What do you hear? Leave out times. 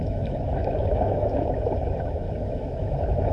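Steady, muffled underwater rush and bubbling of air escaping from SeaVenture diving helmets.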